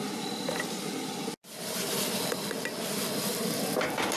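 Ground beef sizzling in a skillet on a camp stove, a steady hiss, with a few sharp clicks and scrapes of a utensil against the pan in the second half. The sound drops out for a moment about one and a half seconds in.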